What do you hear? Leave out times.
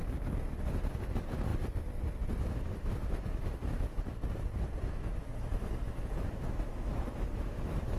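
Honda Africa Twin's twin-cylinder engine pulling under way.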